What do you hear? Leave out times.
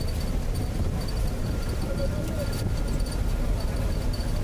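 Steady rumble of engine and tyre noise from a vehicle driving on a highway, heard from inside the vehicle.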